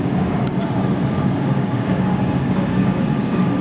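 Kawasaki K-car streetcar creeping forward to couple to a disabled K-car, a steady hum and rumble of the cars' running equipment. There is one sharp click about two-thirds of a second in.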